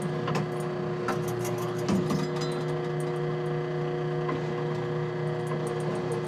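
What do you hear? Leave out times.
Vintage black-and-white photobooth mechanism running.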